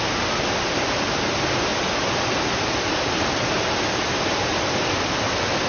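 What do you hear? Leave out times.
Waterfall pouring steadily: an unbroken rush of falling and splashing water.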